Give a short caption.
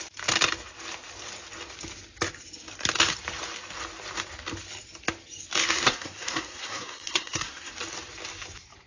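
Pieces of dyed gym chalk crushed and crumbled in bare hands.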